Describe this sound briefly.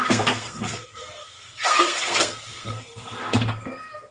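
Water splashing and sloshing in plastic basins during hand-washing of laundry, with irregular knocks as empty plastic buckets and a basin are moved and stacked.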